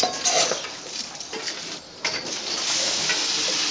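A few short clatters, then grain feed poured from a scoop onto hay at the cows' feed trough, a steady granular rush from about three seconds in.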